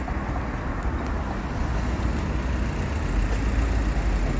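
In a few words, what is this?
traffic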